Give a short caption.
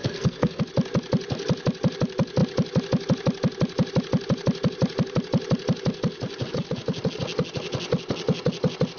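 Home-built single-cylinder overhead-valve flywheel engine running.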